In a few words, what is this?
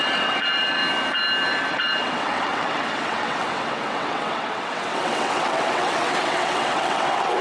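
train bell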